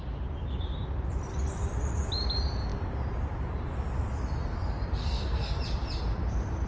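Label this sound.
bird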